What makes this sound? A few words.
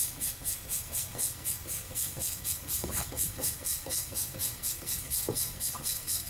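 marker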